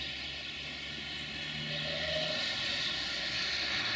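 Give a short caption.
Duewag class 628 diesel multiple unit pulling away, its diesel engine drone and wheel rumble fading as it recedes.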